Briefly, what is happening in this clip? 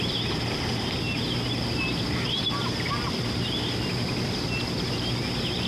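Bush ambience: a steady high insect drone with scattered bird chirps and calls.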